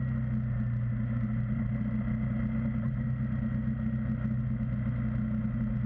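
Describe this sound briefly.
KTM Duke 390 single-cylinder engine under way.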